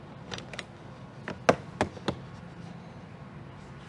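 A quick run of about six sharp plastic clicks and snaps, the loudest about one and a half seconds in, as a trim piece on an Acura ILX's interior door panel is pulled loose from its retaining clips.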